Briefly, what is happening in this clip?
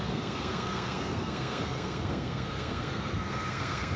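Steady road and traffic noise from trucks and other vehicles moving along a road.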